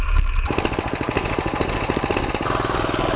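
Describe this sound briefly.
Coleman CT200U minibike's single-cylinder engine running while riding.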